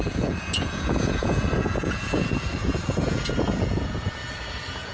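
Wind buffeting the microphone, a low irregular rumble that eases off about three-quarters of the way through, with two faint high ticks.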